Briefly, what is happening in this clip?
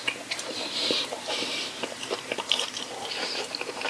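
A person chewing a bite of jalapeño-cheddar sausage in a soft bun: faint, scattered wet mouth clicks and smacks.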